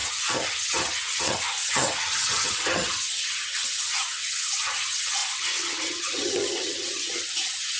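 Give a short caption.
Kitchen tap running steadily into a sink as a wok is rinsed.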